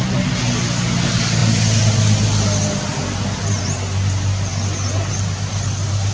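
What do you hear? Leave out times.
A motor engine running steadily with a low hum.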